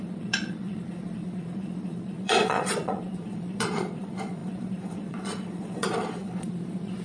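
Metal spoon clinking against a ceramic plate and a pan as stuffed peppers are served. A quick cluster of clinks about two seconds in is the loudest, with a few lighter taps before and after, over a steady low hum.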